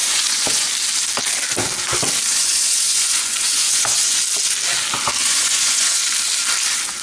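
Raw minced chicken sizzling in hot oil in a frying pan while a wooden spoon stirs and breaks it up, with irregular knocks and scrapes of the spoon against the pan.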